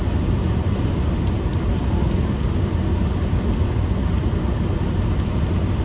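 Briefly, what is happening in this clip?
Steady road and engine rumble of a car being driven, heard from inside.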